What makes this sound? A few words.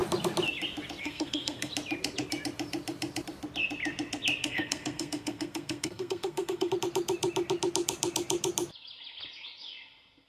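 birds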